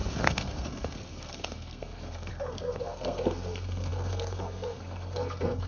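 A crowded flock of ring-necked pheasants moving over dry stony ground, with many small clicks and scuffs and a louder knock about half a second in. From about halfway there is a run of short soft repeated calls, over a low steady hum.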